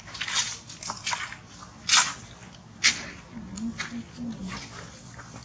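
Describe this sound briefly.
Irregular sharp crackles and scuffs of dry leaves and dirt being stepped on and disturbed.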